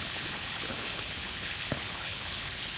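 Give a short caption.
A metal spatula clinks faintly a few times against an aluminium bowl of fried eggs.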